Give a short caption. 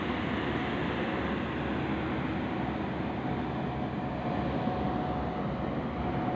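Combine harvester cutting rice, its diesel engine and threshing machinery running with a steady, loud drone.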